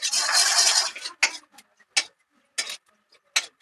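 Kitchen utensil sounds while cooking: about a second of scraping or rustling clatter, then four sharp knocks spaced evenly about two-thirds of a second apart.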